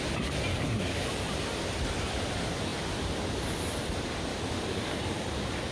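Outdoor ambience dominated by a steady, fluctuating low rumble of wind on the microphone, with a brief faint voice about half a second in.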